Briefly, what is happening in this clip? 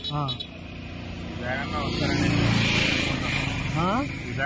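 A road vehicle passing close by.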